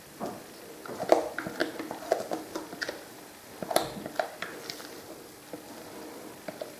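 Spatula scraping thick whipped cream mixture out of a mixing bowl into a plastic tub: faint, irregular scrapes, soft squishes and light taps.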